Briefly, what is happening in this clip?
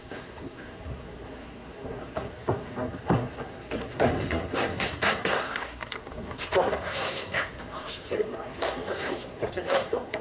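Indistinct voice sounds without clear words, mixed with irregular knocks and clicks.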